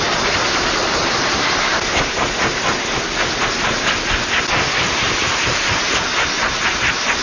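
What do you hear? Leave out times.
Pet grooming dryer blowing a strong stream of air through its hose into a long-haired cat's coat.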